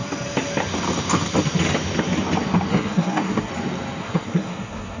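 Red DB Regio electric multiple unit running past close by, its wheels clattering over rail joints and points in a quick, irregular run of knocks over a steady rumble and electric hum. The knocks thin out in the last second as the train moves away.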